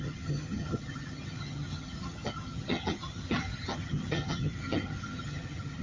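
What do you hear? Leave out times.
Passenger coaches of a steam-hauled train rolling past close by, their wheels clicking and clattering over rail joints in uneven groups.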